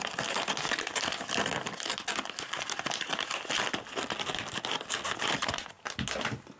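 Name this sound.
plastic packaging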